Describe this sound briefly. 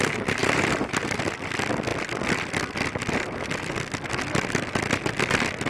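Wind rushing over the microphone of a camera on a track bicycle racing at about 32 mph: a steady hiss that gusts up and down unevenly.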